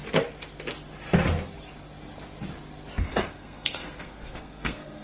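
A run of light knocks and clicks of kitchen containers being handled and set down on a bench, about nine in all, the loudest about one and a half seconds in.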